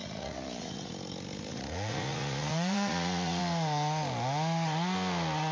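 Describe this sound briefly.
Gas chainsaw cutting into a log.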